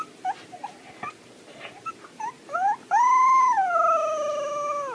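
Husky puppy giving a few small squeaky yips, then, about three seconds in, one long howl that holds and slowly falls in pitch before dropping away.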